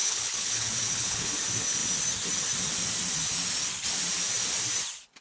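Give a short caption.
Power sheet-metal shears cutting aluminum sheet.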